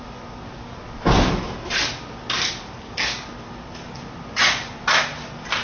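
Off-screen hands rummaging through and handling tools: one heavy thump about a second in, then six shorter clattering knocks and scrapes.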